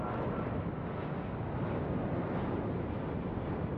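Twin jet engines of a Boeing 777-200 at takeoff thrust: a loud, steady rushing noise.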